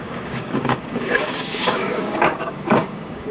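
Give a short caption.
A cardboard perfume box being handled and its glass bottle slid out.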